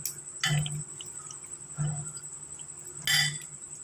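Metal spoon stirring beef chunks through a thick yogurt marinade in a glass bowl: wet squelching, with the spoon knocking and scraping against the glass several times, the sharpest clink about three seconds in.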